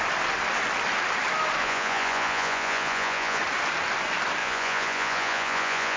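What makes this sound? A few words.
audience applause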